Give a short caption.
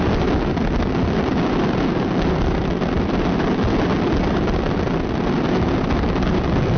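Fireworks finale: aerial shell bursts fired so densely that they merge into one continuous, very loud noise with no gaps between the bangs, overloading the microphone.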